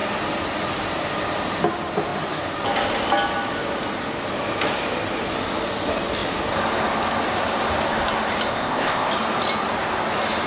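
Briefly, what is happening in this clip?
Steady machinery noise on a crankshaft grinding and polishing line, with scattered sharp metallic clinks and knocks. The machine sound changes abruptly several times.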